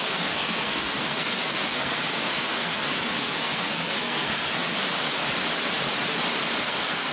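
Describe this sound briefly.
Minoo Falls, a tall waterfall, pouring into its plunge pool: a steady, even rush of falling water, bright and hissy, with little deep rumble.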